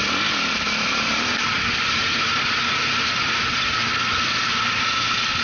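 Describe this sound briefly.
The four-stroke single-cylinder engine of a 2004 KTM 400 EXC enduro motorcycle, running steadily while riding, heard from the bike's on-board camera.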